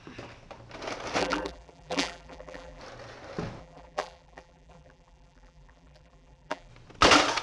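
Nerf Mega Centurion blaster fired once near the end: a single sharp, loud pop. Before it, softer clicks and rustles of the plastic blaster being handled.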